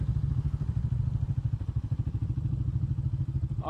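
Motorcycle engine running steadily under way, a low, evenly pulsing sound.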